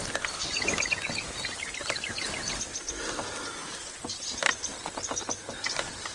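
Irregular rustling and light clicks of people moving about on grass, with scattered short ticks.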